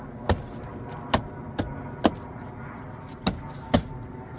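Hand strikes on a Hyundai Veloster's door trim panel, knocking its push-pin clips home into the door: about seven sharp knocks at uneven intervals.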